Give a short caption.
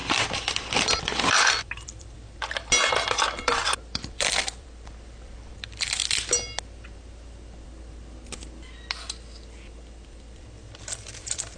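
Kitchen food-prep sounds in quick succession.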